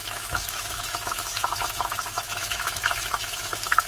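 Breaded saithe fish balls deep-frying in hot oil: steady sizzling with many small crackles and pops.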